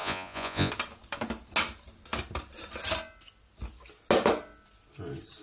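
Metal camping cookware clinking and clattering as a pot stand and windshield are drawn out of a cook pot and handled: a run of irregular knocks and clinks, with a sharper strike about four seconds in.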